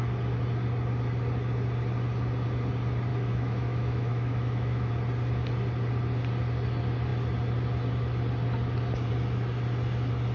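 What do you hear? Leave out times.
A steady low machine hum that holds unchanged throughout.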